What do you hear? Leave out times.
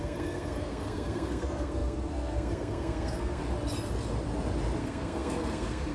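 Freight train's multilevel autorack cars rolling past close by: a steady rumble of steel wheels on rail with scattered sharp clanks.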